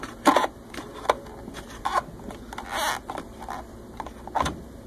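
Plastic elbow adapter being screwed by hand into the hose elbow of a Rug Doctor Mighty Pro X3 carpet cleaner. Its threads rasp and click in about half a dozen short, irregular strokes, one a little longer about three seconds in. The tight threads bind: the fit is sticky.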